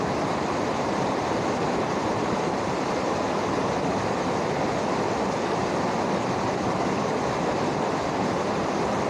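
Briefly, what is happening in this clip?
Fast-flowing river rushing over rocks: a steady, even rush of water that does not change.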